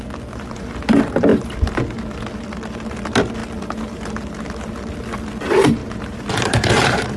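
Scattered light clicks and knocks of hollow ice cubes being handled in a plastic container and in the ice maker's wet tray, with a small cluster of them near the end, over a faint steady hum.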